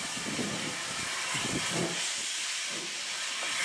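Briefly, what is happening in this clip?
Steam locomotive hissing heavily as it pulls a train of coaches past, with repeated beats of exhaust and wheels on the rails.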